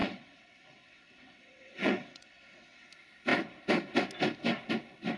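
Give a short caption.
JS-class 2-8-2 steam locomotive starting a heavy coal train.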